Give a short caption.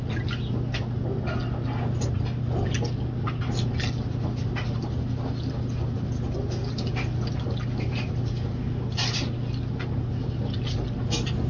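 Muddy water sloshing and splashing as a plastic classifier screen is swished in a gold pan, with many small irregular clicks of gravel and plastic. A steady low hum runs underneath.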